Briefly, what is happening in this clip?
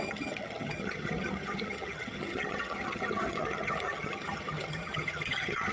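Scuba breathing underwater.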